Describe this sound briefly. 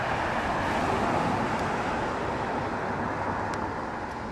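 Road traffic: two vehicles passing one after the other, their tyre and engine noise swelling and fading.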